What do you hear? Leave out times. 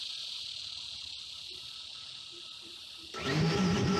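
Steady high buzzing of insects.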